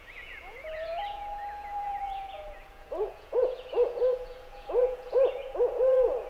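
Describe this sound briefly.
Common loons calling on a lake at night.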